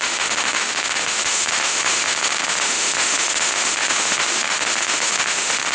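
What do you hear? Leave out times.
Bright Star Wizards Wands hand-held firework fountains burning: a steady, loud hissing spray of sparks full of rapid crackles.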